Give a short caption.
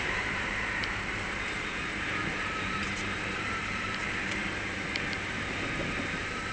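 Steady city traffic hum along an urban river walkway.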